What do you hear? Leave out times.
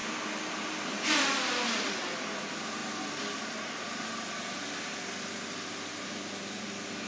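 Diesel engine of heavy logging equipment working in the woods, a steady engine hum with a held tone.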